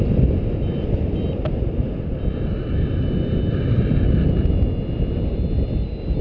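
Wind rushing over the microphone of a camera carried in paraglider flight: a steady low buffeting noise, with one faint click about one and a half seconds in.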